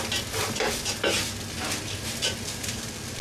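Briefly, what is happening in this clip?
Wooden spatula stirring and tossing rice and beef fried in ghee in a hot pot, the grains scraping and sizzling against the pan. A few sharp knocks of the spatula against the pot.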